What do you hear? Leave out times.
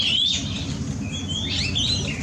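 Several birds in an aviary chirping and whistling together: a busy mix of short chirps and quick rising and falling whistles, overlapping throughout.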